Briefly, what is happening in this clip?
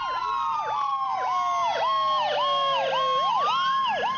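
Ambulance sirens: a wail rises and holds.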